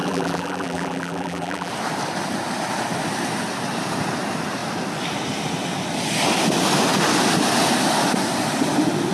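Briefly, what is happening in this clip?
Ocean surf breaking and washing up a sandy beach, with wind buffeting the microphone.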